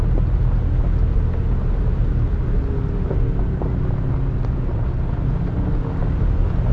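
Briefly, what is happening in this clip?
Toyota Tacoma TRD Off Road pickup driving on a rough trail: a steady low engine and tyre rumble, with a few short knocks and clicks from the truck on uneven ground.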